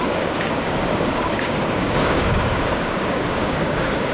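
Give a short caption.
Steady rush of a mountain stream's running water.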